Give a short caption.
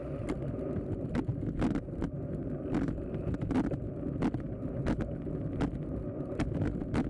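Wind buffeting and road rumble picked up by a camera on a moving bicycle's handlebars.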